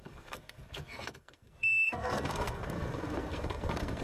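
A short, loud high beep about two seconds in, then the skiff's outboard motor running steadily, with faint knocks before it.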